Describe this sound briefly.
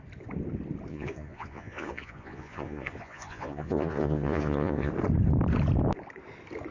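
Kayak being paddled on choppy river water: paddle strokes splashing and water lapping at the hull, with wind buffeting the microphone.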